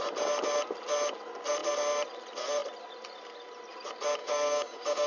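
Industrial sewing machine stitching fabric in short runs of under half a second, stopping and starting again several times, each run at a steady pitch. There is a pause of about a second past the middle.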